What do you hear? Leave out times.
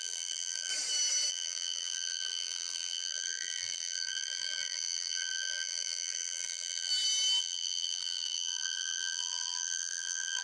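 Handheld electric belt sander running steadily while sanding an old wooden plank, giving a loud, high, steady whine.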